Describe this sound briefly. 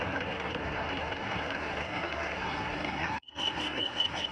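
Metal lathe cutting steel, with the spindle's steady low hum.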